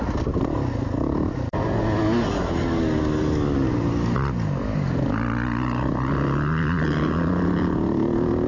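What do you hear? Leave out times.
Dirt bike engine running under a rider, its pitch rising and falling as the throttle is worked, over steady noise from the ride.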